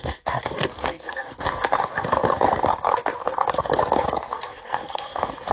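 Fast, irregular fingertip tapping and scratching on a cardboard razor-cartridge box and its plastic cartridge tray. A busier stretch of scratching and rustling comes through the middle.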